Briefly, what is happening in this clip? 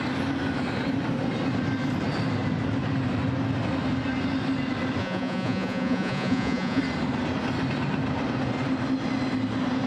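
Double-stack intermodal container cars of a BNSF freight train rolling past, their wheels on the rails making a steady, unbroken rumble with a constant low hum running through it.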